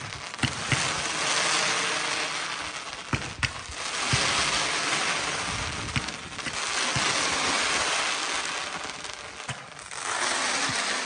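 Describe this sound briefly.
Fireworks going off.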